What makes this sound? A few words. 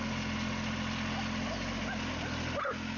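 dog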